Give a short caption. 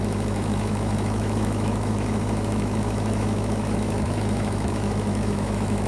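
Tractor engine running steadily at a constant speed.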